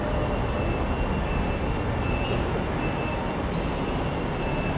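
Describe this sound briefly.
Continuous mechanical drone of running machinery at a steady level, with faint high whines over it, consistent with a tanker truck's engine and pump running while it loads oily water.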